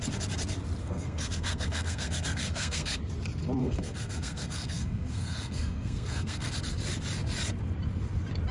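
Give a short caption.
Hand sanding block rubbed back and forth along the edge of a wooden window sash in quick, steady strokes, blending a glued-on pine Dutchman patch flush with the old wood.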